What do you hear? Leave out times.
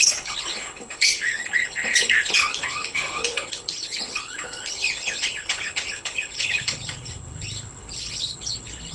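Yellow lovebirds calling.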